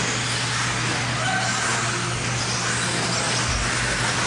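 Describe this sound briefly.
Electric 1/10-scale 4WD modified off-road R/C buggies racing around a dirt track: a steady wash of tyre and drivetrain noise, with faint motor whines rising and falling as the cars accelerate and brake.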